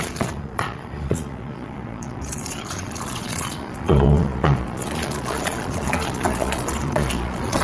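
Thick tomato and flour dosa batter being mixed by hand in a plastic bowl, with soft wet squishing, and a short splash about four seconds in as water is poured in from a mixer jar; the wet hand-mixing then goes on.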